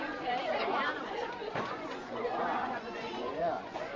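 Indistinct chatter of several people's voices overlapping, with no clear words.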